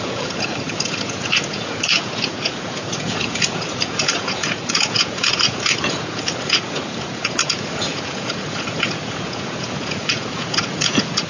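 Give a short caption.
Irregular sharp clicks and light taps of small plastic and metal parts being handled: ceiling fan wire connectors and a multi-light fixture kit being fitted to the fan's switch housing.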